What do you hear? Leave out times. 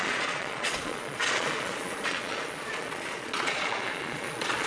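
Ice hockey skates scraping on the ice in several short swishes.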